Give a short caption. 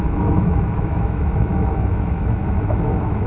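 Wind rumbling steadily on the microphone.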